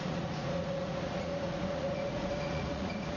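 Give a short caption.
Airport automated people-mover train running along its guideway, heard from inside the car.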